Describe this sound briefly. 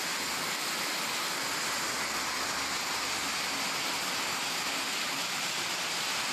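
Textile-factory machinery running.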